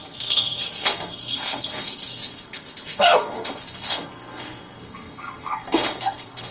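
Young Havanese puppies whimpering and yipping: a thin high whine at the start, a louder falling yelp about three seconds in, and small whimpers near the end.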